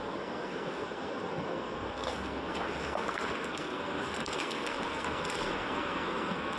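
Flowing creek water, a steady rush, with a few light clicks and ticks in the middle.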